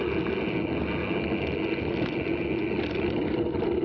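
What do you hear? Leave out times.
Steady rushing rumble of a mountain bike rolling along a concrete track, heard through a camera mounted on the bike.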